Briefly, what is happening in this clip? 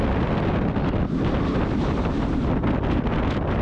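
Air rushing over the microphone of a rider on the moving Blue Fire Megacoaster train, a Mack Rides launched coaster, over the steady rumble of the train running along the track.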